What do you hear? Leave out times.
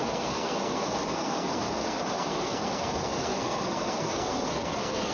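Steady rush of river current flowing over rocks.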